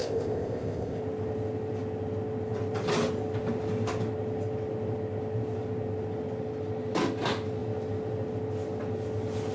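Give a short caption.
Electric oven running with a steady hum and a constant tone, heard while cookies bake. Over the hum come a few hissing bursts.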